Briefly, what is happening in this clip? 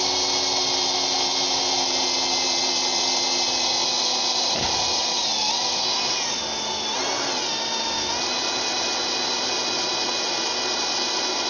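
Cordless drill running without a break, a 13 mm bit boring into a boiler's metal flue pipe.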